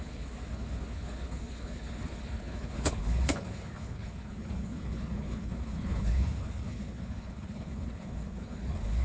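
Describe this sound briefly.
Scania R tractor unit's Euro 6 diesel engine idling steadily, heard from inside the cab.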